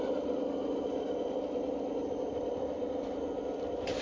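A CROSS RC KrAZ-260 6x6 scale truck driving, with a steady mechanical hum from its drive. A short burst of crackling noise comes near the end.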